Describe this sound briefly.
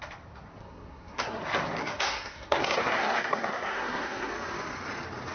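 Skateboard on concrete.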